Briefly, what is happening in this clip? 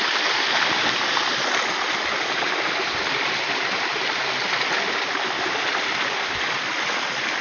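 Water of a rocky hill stream rushing and splashing over boulders in a small cascade: a steady, even rush with no change in pitch.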